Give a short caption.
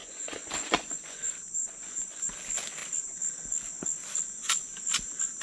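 A steady, pulsing high insect trill, with irregular sharp cracks and snaps as the fibrous sheaths of a palm stem are torn and stripped by hand to reach the swamp cabbage (palm heart).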